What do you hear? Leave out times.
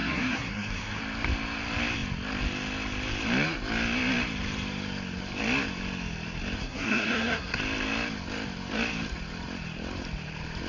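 Yamaha YZ250F dirt bike's 250cc four-stroke single-cylinder engine revving up and down repeatedly as it is ridden along a dirt trail, with scattered knocks and clatter from the bike over rough ground.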